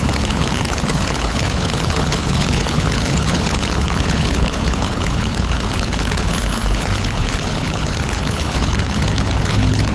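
Rain falling steadily, with fine patter of drops over a constant low rumble.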